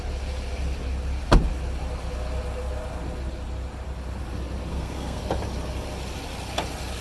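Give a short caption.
Dodge Ram SRT-10's 8.3-litre Viper V10 idling steadily with a low rumble.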